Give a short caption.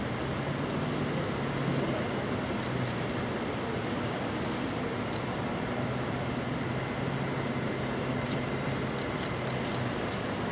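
A heavy truck engine runs steadily with an even hum. This is typical of a ladder truck's engine kept running to power the raised aerial ladder. Scattered light clicks sound over it.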